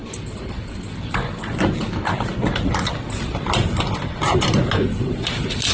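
Metal clicks and clinks as a Master Lock padlock is fitted through the steel hasp of an M2A1 ammo can, the shackle and lock body knocking against the hasp. The clicks come irregularly from about one and a half seconds in, with the sharpest one near the end.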